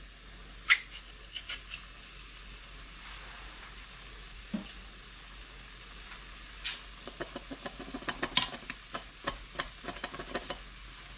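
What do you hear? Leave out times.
Wooden spoon stirring a thick frying vegetable sauce in a stainless steel pan, with light sizzling and scattered clicks and scrapes of the spoon against the pan.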